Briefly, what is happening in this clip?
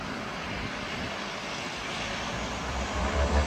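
Bombardier Dash 8-300 with two Pratt & Whitney Canada PW123 turboprops running as it rolls along the runway, a steady rushing engine and propeller noise.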